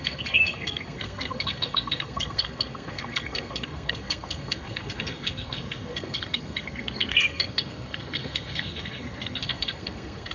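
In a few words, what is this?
heron chick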